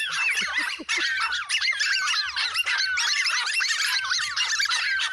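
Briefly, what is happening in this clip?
Several dogs barking and yapping without pause at a large lizard they hold at bay, many high-pitched barks overlapping into one continuous racket.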